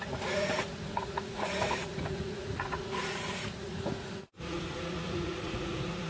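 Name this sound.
screwdriver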